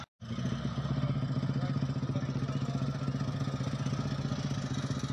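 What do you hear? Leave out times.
Heavy diesel engine running steadily at low revs.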